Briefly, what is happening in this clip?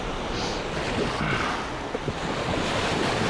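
Small surf breaking and washing up over sand in swells, with wind rumbling on the microphone.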